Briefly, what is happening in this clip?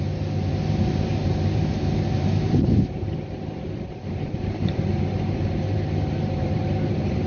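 Steady mechanical hum of an engine or generator running, with a low drone and a fainter higher tone.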